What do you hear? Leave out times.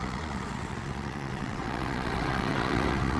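Road traffic: cars and heavy trucks passing, their engines rising in pitch as they pull away.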